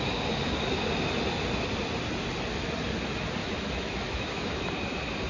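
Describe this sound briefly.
Steady hiss of heavy rain, with a Metro de Santiago AS-02 train running on the wet track.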